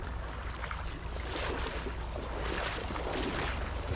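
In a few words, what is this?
water splashing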